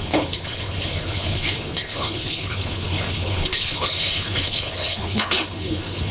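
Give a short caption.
Chickpeas and potato cubes frying in oil and spice paste in a karahi, sizzling steadily while a metal spatula stirs them, scraping and tapping against the pan over and over.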